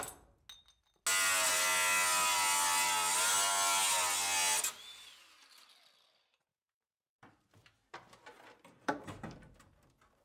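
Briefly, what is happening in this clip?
A drill spinning a hole saw through a sheet-metal plate.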